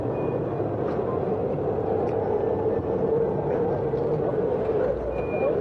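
Steady city street noise heard from a moving bicycle: a constant rumble of traffic and road noise, with a few faint brief squeaks and clicks.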